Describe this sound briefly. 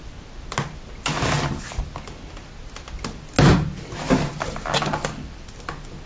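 Scattered sharp knocks and clicks from an antique leather bellows being handled and pried at with a hand tool on a wooden tabletop, with quieter rustling and scraping of the old leather between.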